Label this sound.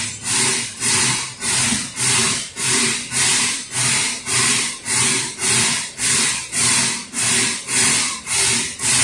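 steam locomotive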